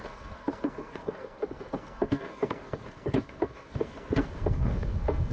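Footsteps on a sandy beach, about two or three steps a second, with wind buffeting the microphone from about four seconds in.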